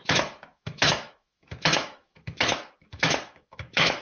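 Pneumatic 18-gauge brad nailer firing 1-inch nails into cedar pickets: six sharp shots in steady succession, a little under a second apart.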